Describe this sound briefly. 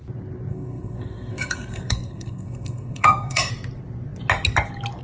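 A steel spoon clinking against ceramic bowls and plates as soupy potato curry is served.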